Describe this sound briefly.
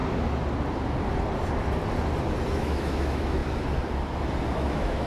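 Steady road and traffic noise heard from a bicycle riding among cars at 30–40 km/h: a continuous low rumble of passing vehicles and air rushing past.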